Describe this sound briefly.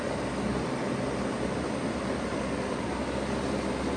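2002 Bard 3-ton wall-mounted heat pump running steadily in cooling mode, its compressor humming under the even rush of the condenser fan.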